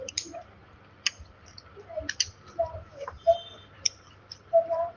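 Eating sounds close to the microphone: irregular short, wet mouth clicks and smacks of chewing.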